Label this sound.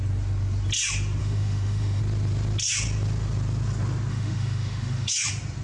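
aerosol spray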